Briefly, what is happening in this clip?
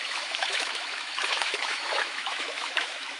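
Shallow stream water running and trickling over rocks, broken by irregular splashes as bare feet wade through it.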